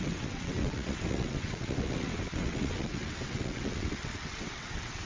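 Steady rushing roar of water pouring over the curved weir of the dam-made New Athos waterfall, with a low, fluctuating wind rumble on the microphone.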